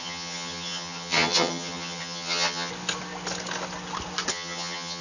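Dry rustle and crackle of aspen wood shavings stirred by a hand, brief, about a second in, followed by a few faint light ticks over a faint steady hum.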